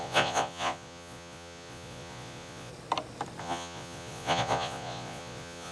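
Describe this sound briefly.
LEGO plastic pieces clicking and tapping as a small minifigure chair is slid out from under a desk and pushed back in by hand. The clicks come in three short bunches.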